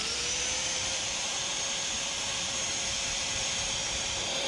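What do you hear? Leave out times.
Hand-held electric angle grinder switched on, spinning up to a steady high whine, with a coarser grinding hiss while a plastic tile-edge trim piece is held against the disc to profile its edge to a point.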